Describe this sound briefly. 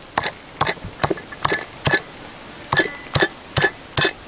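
Stone pestle pounding sliced lemongrass and shallots in a stone mortar.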